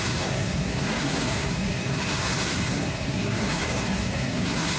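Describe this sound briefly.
Indoor ski treadmill running: the motor and moving carpet give a steady rumble and hum.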